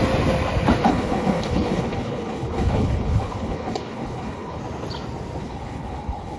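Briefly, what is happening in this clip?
JR 227 series "Urara" electric train passing close by.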